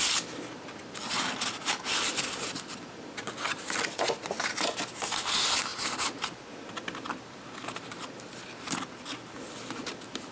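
Paper and cardstock rustling and sliding as tags are pulled from and pushed back into the pockets of a handmade mini album and its pages are turned; faint, irregular scrapes and rustles.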